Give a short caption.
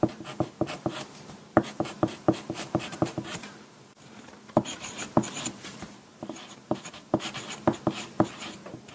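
Wooden pencil writing on paper close to the microphone.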